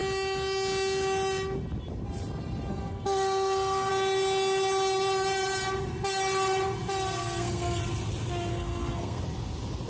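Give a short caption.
WDG-4G diesel locomotive sounding its horn in a series of loud blasts as it runs through the station at speed. The first two blasts are long, and the last ones drop lower in pitch as the locomotive goes by. Under the horn runs the steady rumble of the locomotive and the freight wagons' wheels on the rails.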